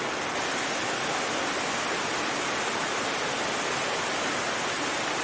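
Waterfall: water pouring and spraying down a rock face, a steady even rush.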